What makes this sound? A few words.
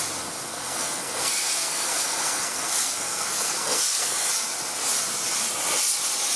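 steam locomotive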